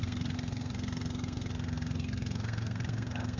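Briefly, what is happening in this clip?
Small wooden passenger boat's engine running steadily under way.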